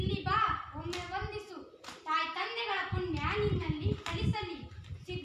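Girls' voices speaking dialogue, with a few sharp clicks in between.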